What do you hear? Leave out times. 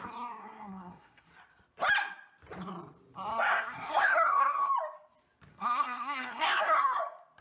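Miniature schnauzer growling and barking in play over a ball, in many short vocal bursts that bend up and down in pitch, with brief pauses between them.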